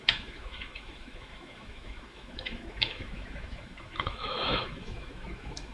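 A few faint, sharp computer mouse clicks over low room noise, with a short soft hiss about four seconds in.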